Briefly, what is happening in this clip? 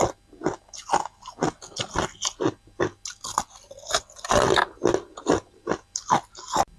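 Close-miked ice eating: a person bites and chews hard chunks of ice in a fast series of sharp, loud crunches.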